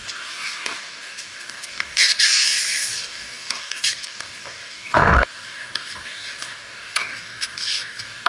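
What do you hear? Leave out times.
Tennis balls being struck by rackets and bouncing on a hard court, an irregular scatter of sharp pops.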